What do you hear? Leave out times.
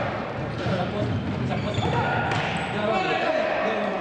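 Futsal match play in a reverberant sports hall.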